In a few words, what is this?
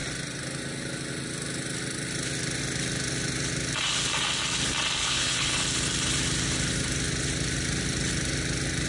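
pump engine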